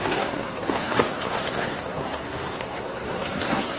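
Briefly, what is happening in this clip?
Tarp fabric rustling and crinkling as it is pushed up from underneath on a pole, mixed with shuffling on dry leaf litter and a few sharp ticks.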